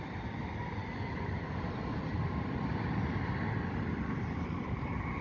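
Steady rumble of road traffic passing close by, growing gradually louder, with a faint high whine held throughout.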